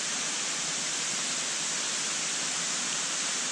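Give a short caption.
Steady rushing noise with no distinct events.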